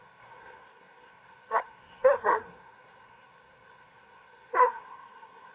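Dogs giving play barks while tussling over a stick: one bark about one and a half seconds in, two quick barks just after, and a last bark near the end that trails off briefly.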